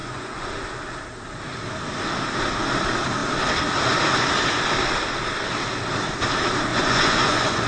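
Wind rushing over the microphone and skis sliding on snow during a downhill ski run, growing louder about two seconds in.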